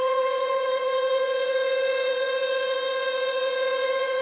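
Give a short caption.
HOR Super Sirex dual-horn electromechanical warning siren finishing its wind-up.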